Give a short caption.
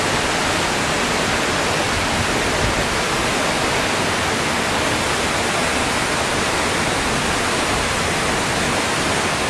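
Steady rushing of a waterfall, its water pouring down between icicle-hung cliffs in a partly frozen icefall.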